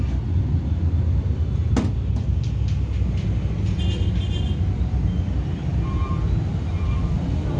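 Steady low rumble of restaurant background noise, with a single sharp click about one and a half seconds in.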